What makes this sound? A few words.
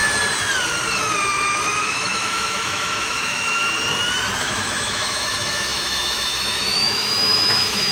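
electric drill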